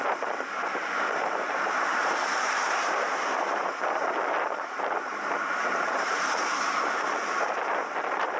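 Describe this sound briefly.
Wind rushing over the microphone of a moving bicycle: a steady, loud rushing noise that swells and eases slightly, with a few faint clicks.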